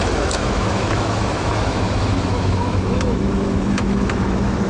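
A motorboat's engine passing close by, running at a steady hum over wind and water noise, with a few faint clicks a little over three and four seconds in.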